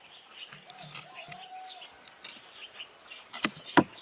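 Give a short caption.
Small birds twittering and chickens clucking and crowing, with several loud, sharp knocks and clacks from clay type blocks being handled and set into an iron forme.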